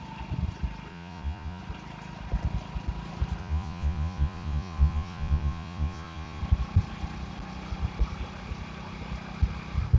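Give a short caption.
Motorcycle engine running steadily while riding.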